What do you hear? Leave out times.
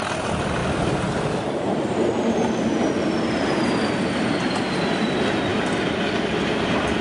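Class 37 diesel locomotives hauling a test train past at speed.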